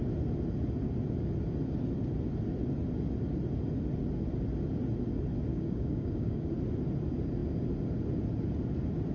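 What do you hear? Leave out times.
Steady cabin noise of a Boeing 787-8 airliner with two GEnx-1B engines: an even, loud rumble of engines and airflow heard through the cabin, with a faint steady tone above it.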